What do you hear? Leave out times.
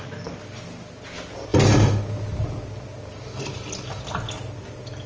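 Kitchen handling sounds at the sink.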